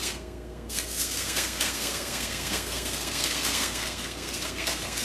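Aluminium foil crinkling and crackling as it is rolled and folded by hand around a fish into a packet, with a short lull about half a second in.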